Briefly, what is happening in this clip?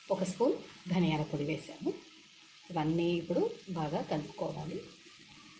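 Chickpeas and potatoes frying in a steel kadai with a steady sizzle and a few sharp spits, under a woman speaking in short phrases.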